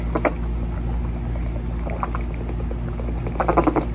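Drinking from a plastic water bottle: a few short swallowing sounds and clicks, with a small cluster of them about three and a half seconds in, over a steady low hum.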